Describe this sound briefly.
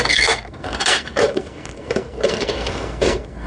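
Metal drill bits clinking and rattling in a metal drill-bit case while a bit is picked out.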